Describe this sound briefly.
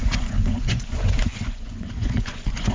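Scrub rustling and twigs snapping and knocking as a camera on a hiking pole is pushed through dense bushes, over a steady low rumble of wind and handling on the microphone.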